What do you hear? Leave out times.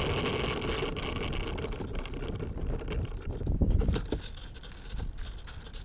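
Electric motor and propeller of a radio-controlled airplane, heard through a camera strapped to the plane.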